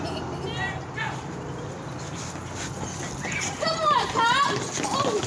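High voices calling out down the street, briefly about half a second in and then louder from about three and a half seconds in, over a low steady rumble.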